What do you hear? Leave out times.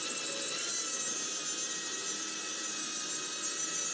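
Angle grinder with a cutting disc cutting into the steel centre disc of a wheel rim: a steady motor whine over the hiss of the disc grinding through steel.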